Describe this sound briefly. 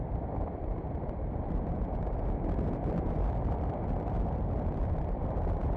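Suzuki GS500 motorcycle under way: its parallel-twin engine running beneath a heavy rumble of wind on the microphone.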